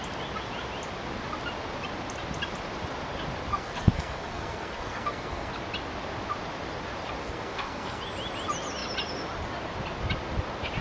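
Birds calling over a steady outdoor hiss, in quick runs of short high notes: one run near the start and a falling run about two-thirds through. A single short knock about three and a half seconds in.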